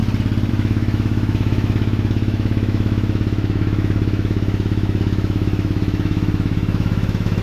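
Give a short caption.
Sawmill machinery running steadily: a continuous motor drone with a strong low hum and a hiss above it, the pitch drifting slightly but never stopping.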